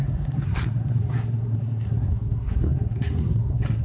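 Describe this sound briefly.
A motor engine idling steadily, heard as a constant low rumble, with scattered knocks and clicks over it.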